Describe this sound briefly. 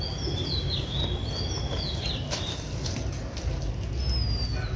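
Birds calling.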